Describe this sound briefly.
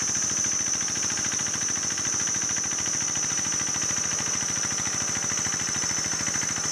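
Small single-cylinder engine of a walk-behind paddy tractor with cage wheels running steadily at an even, rapid beat as it works a flooded rice field. A steady high-pitched whine sounds alongside it.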